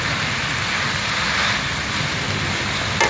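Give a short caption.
Cabbage and pork sizzling in a metal wok while a metal spatula stirs them.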